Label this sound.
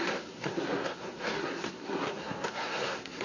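footsteps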